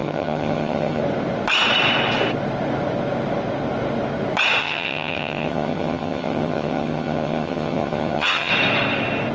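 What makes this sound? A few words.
baseball bat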